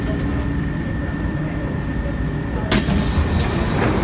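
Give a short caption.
C651 electric train's traction motor whine falling in pitch as it brakes into the station, holding a steady tone until it stops.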